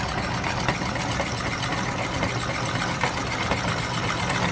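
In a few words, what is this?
meat grinder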